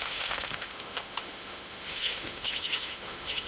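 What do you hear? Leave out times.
Scattered sharp clicks, taps and short rustles from a pet budgerigar moving about among small plastic toys on a hard floor.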